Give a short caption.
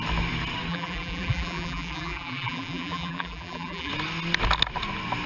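Car engine revving up and down as the car is driven hard, heard from inside the cabin, with a few sharp knocks.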